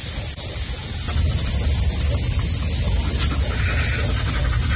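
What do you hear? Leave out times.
Insects chirping in the evening as a steady high-pitched drone.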